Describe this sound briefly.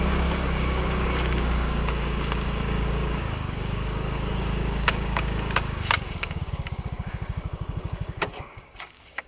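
Small motorcycle engine running steadily while riding.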